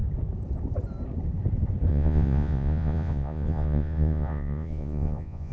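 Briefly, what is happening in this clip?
Wind rushing over the camera microphone during a tandem paraglider flight, loud and steady, with a faint thin tone that slowly rises and falls in pitch.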